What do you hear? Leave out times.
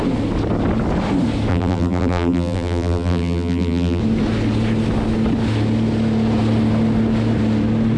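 Sea-Doo jet ski's engine running steadily under way at speed, its pitch dipping and rising again briefly a few times, with wind rushing over the microphone.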